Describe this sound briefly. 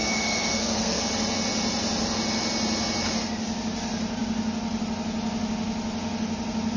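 Sakurai SC-72A cylinder screen printing press running steadily: a constant motor hum, with its main motor on a Toshiba variable-frequency drive.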